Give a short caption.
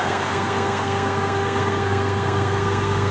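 Truck-mounted crane's engine running steadily while it lifts an overturned dump-truck cab, its low hum dropping away and coming back a few times, with people's voices in the background.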